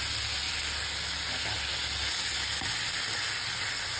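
Strips of meat and sliced onion sizzling steadily in an oiled frying pan while being stirred with a wooden spatula, with a single tap about two and a half seconds in.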